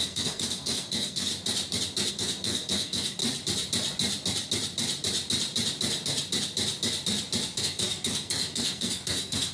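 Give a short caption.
Omelette eggs being beaten by hand with a whisk in a bowl.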